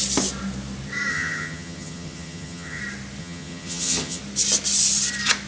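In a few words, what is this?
protractor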